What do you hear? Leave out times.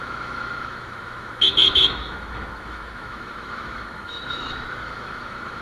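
Motorcycle engine running steadily while riding, heard from the rider's helmet.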